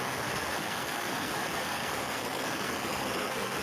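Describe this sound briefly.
Cessna 152's four-cylinder Lycoming O-235 engine and propeller running steadily in flight, heard from inside the cockpit.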